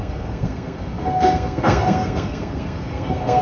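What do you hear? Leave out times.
Streetcar running on its rails.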